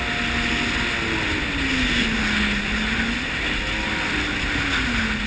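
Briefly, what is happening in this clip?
Jet ski engine running under changing throttle, its pitch rising and falling again and again through the turns, over the hiss of water rushing past.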